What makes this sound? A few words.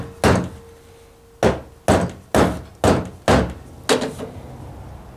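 mallet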